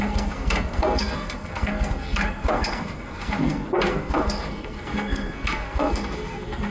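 Bag-in-bag tea bag packing machine running, its mechanism clacking in pairs about every second and a half to two seconds over a steady low hum.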